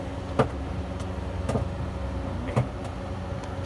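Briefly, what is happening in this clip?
Honeycomb being pulled and broken off by hand from a wooden and corrugated-metal cavity: a handful of sharp clicks and soft thuds.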